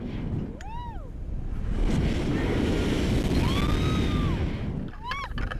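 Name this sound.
wind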